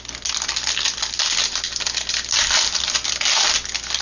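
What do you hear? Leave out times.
Trading card pack being handled and its wrapper crinkled and torn open: scattered light rustles and clicks.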